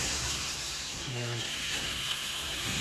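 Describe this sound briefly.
Steady hissing noise with a few light knocks or taps.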